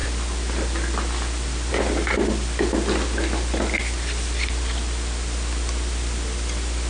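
A handful of small clicks and taps from handling paint pots and brushes, bunched together between about one and a half and three and a half seconds in, over a steady low hum.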